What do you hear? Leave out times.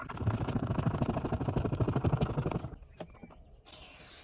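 Paper stencil sheets rubbed and pressed against car window glass.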